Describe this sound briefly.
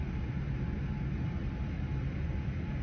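Airliner cabin noise heard from a window seat in flight: a steady, loud low rumble of the jet engines and airflow over the fuselage, with a faint steady hum on top.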